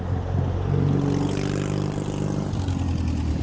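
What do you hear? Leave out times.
Riding lawn mower engine running hard as the mower drives through deep water and mud, its note dipping briefly a few times and picking back up, with water sloshing around the wheels.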